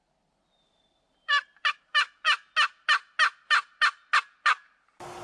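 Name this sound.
turkey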